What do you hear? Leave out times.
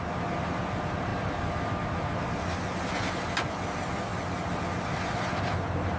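Steady rumble and hum of heavy machinery as a sensor is lowered on a cable into a borehole.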